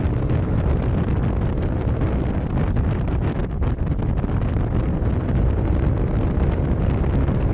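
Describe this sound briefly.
Motorcycle engine running while riding at speed, with wind rushing loudly over the microphone.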